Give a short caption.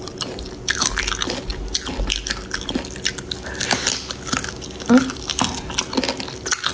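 A person gnawing and chewing spiced chicken feet close to the microphone, with many short bites, crunches and mouth clicks in quick succession.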